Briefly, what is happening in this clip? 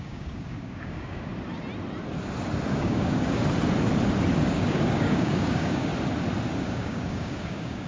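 Ocean surf: waves breaking and washing up a sandy beach.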